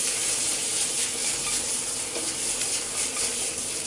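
Chicken drumsticks sizzling and crackling in hot oil as the frying pan is shaken. The juice spatters into the hot oil and flares up in flames, flambéing the chicken without alcohol.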